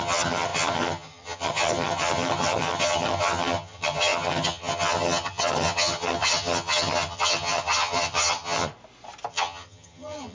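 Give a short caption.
Hand saw cutting through wood in quick back-and-forth strokes, in several runs with short pauses between them.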